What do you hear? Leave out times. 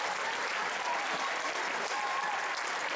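Sustained applause from a large crowd of schoolchildren, with a few voices calling out over the clapping.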